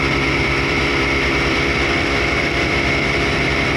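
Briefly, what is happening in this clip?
1942 Cincinnati universal tool and cutter grinder running steadily with its thin wheel sawing into a bar of raw carbide. It makes an unchanging whine of several held tones over a hiss.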